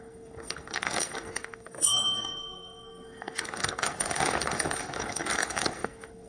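Clear plastic marinade bag crinkling as raw chicken wings are pushed and shifted inside it, in two spells, the longer and busier one in the second half. About a third of the way in comes a single sharp metallic ding that rings on for about a second and a half, the loudest sound here. A faint steady hum runs underneath.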